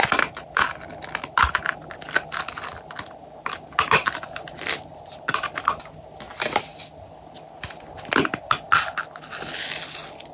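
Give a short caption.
Hard plastic toy cases and containers being handled and opened, giving irregular sharp clicks and taps, with a brief rustling pour of sequins and confetti into slime.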